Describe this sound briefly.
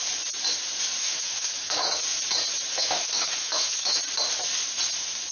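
Diced peppers, onion and garlic sizzling in a hot carbon-steel wok, with a metal spatula scraping and clacking against the wok as they are stir-fried.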